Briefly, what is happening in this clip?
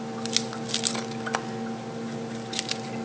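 Fresh broccoli florets being snapped and torn apart by hand, a scatter of small crisp cracks, over a steady electrical hum.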